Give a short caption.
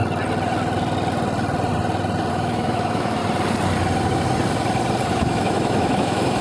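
A motorcycle engine running steadily.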